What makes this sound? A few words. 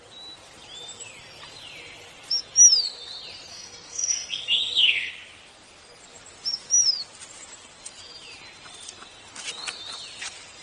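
songbird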